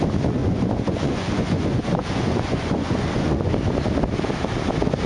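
Steady wind rushing and buffeting across the microphone on an open beach, with the wash of breaking surf underneath.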